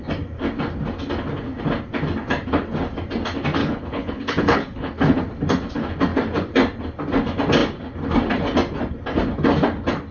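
Maytag washing machine running mid-cycle: an uneven, continuous clatter of knocks and rattles over a low rumble, which cuts off abruptly at the end.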